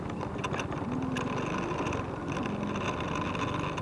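A vehicle engine running steadily on the move, under a constant rushing noise.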